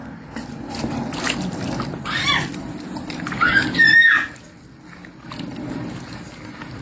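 A wooden spatula stirring thick curry in a steel pot, with sloshing. Two brief, high, wavering sounds cut in, the louder one about three and a half seconds in.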